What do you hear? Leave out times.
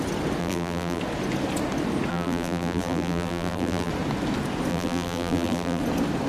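Steady hubbub of a large crowd of spectators, many voices blending into one continuous murmur.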